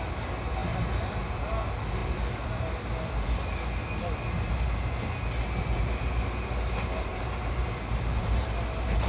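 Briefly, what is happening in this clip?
Passenger train running through a station without stopping, heard from inside the coach: a steady rumble of wheels on rail.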